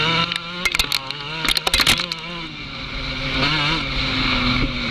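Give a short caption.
Motorcycle engine running under way.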